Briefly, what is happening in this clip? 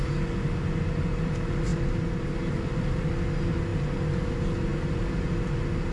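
Steady cabin noise inside a Boeing 787-9 airliner: a low rumble with a steady hum over it, unchanging throughout, with a few faint ticks.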